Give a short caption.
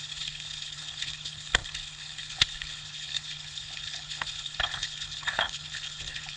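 Underwater ambience on a dive: constant crackling and hiss with a steady low hum.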